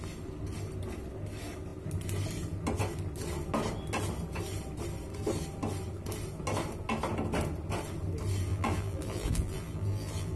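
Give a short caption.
Wooden spatula stirring and scraping cumin seeds around a nonstick frying pan as they dry-roast.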